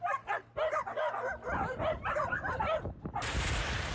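A pack of dogs barking in quick, overlapping calls. A little over three seconds in, it cuts abruptly to a steady rushing noise.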